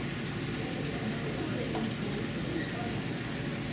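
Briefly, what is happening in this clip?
Steady background noise of a public aquarium hall: an even, rain-like hiss of water with faint, indistinct voices of other visitors.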